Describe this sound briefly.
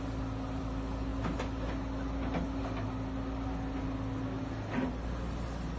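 Caterpillar E110B excavator's diesel engine running steadily as the machine digs.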